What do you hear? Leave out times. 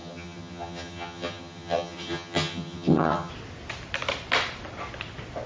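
Scattered metal clicks and taps of hand-fitting the timing-belt idler roller bolt.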